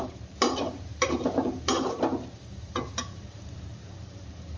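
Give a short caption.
A slotted metal spatula stirs and scrapes fried potatoes and onions around a hot pan, with sizzling.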